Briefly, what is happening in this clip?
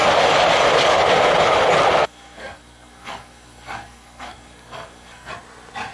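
Freight cars of a steam-hauled train rolling past on the rails: a dense, steady clatter of wheels over rail joints that fades slowly.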